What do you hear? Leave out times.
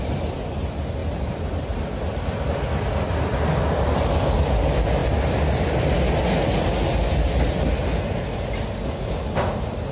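Freight train of autorack cars rolling past close by: a steady rumble of steel wheels on rail, with frequent clicking and clanking from the passing cars.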